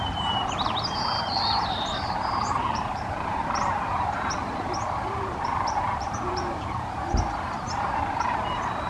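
A large flock of sandhill cranes and ducks calling together, a steady din of many overlapping rolling calls with short high chirps over it. A brief thump about seven seconds in.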